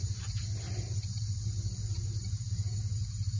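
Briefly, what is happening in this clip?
A steady high-pitched chorus of evening insects.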